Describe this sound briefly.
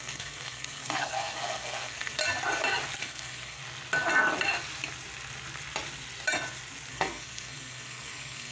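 Long-cut brinjal (eggplant) pieces sizzling in hot oil in a metal pan while a spoon stirs and scrapes them.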